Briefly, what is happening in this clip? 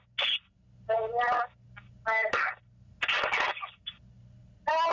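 Only speech: a person talking over a conference-call telephone line, with a faint low hum heard in the pauses.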